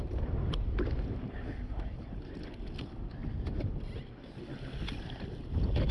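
Strong wind buffeting the microphone on a bass boat in choppy water, with waves slapping the hull and scattered sharp knocks.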